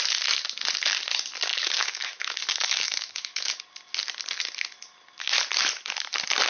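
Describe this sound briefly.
Clear plastic wrapping on a trading card tin crinkling and tearing as it is pulled off, in several bursts of handling.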